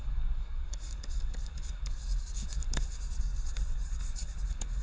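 Stylus tapping and scratching on a tablet screen while handwriting is written out: a string of light, irregular clicks over a steady low hum.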